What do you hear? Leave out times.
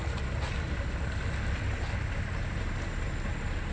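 Steady low drone of a tugboat's diesel engine as it tows a loaded coal barge along the river, with wind buffeting the microphone.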